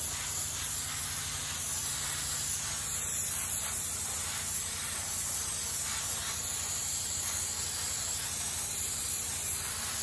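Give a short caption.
Electrostatic paint spray gun spraying continuously: a steady hiss of atomised paint and air, with a steady low hum underneath.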